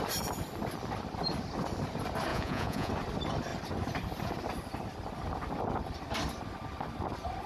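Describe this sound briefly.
Passenger cars of the White Pass & Yukon Route narrow-gauge railway rolling along the track, heard from aboard: a steady rumble of wheels on rails with irregular sharp clacks.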